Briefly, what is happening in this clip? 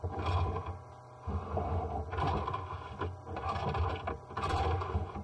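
Irregular scraping and rattling of a sewer inspection camera's push cable being fed into and drawn back along a clay drain line, over a low steady hum.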